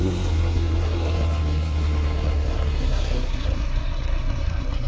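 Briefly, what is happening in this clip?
John Deere 6230 tractor's four-cylinder turbo diesel running on the move, with a high turbo whistle over the engine.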